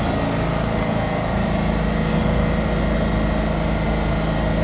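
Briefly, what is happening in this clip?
New York City subway train standing on the far track of the station, giving off a steady electrical hum made of several held tones that stays level throughout.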